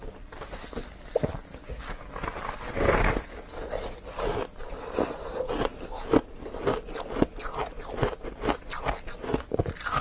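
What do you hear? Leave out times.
Soft foam ice being bitten and chewed, a continuous run of crisp crunches and crackles.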